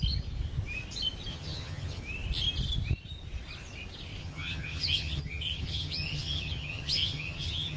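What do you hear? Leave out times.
A chorus of birds chirping busily outdoors, many short overlapping calls, over a steady low rumble.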